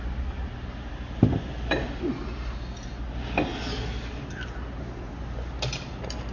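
A heavy ceramic bowl set down on a wooden table with a solid knock about one and a half seconds in, followed by a few light clinks of metal chopsticks against tableware.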